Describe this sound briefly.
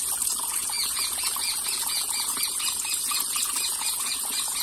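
Shallow river water trickling over stones, with a steady high insect buzz.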